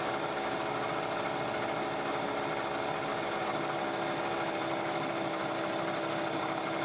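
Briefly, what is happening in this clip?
Small Yamaha two-stroke outboard motor, run on 100:1 premix, idling steadily at an even pitch with no revving.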